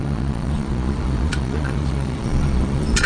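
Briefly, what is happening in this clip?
Metal clinks from a homemade leg-extension machine, its steel pipe and pivot knocking as the concrete weight swings through repetitions.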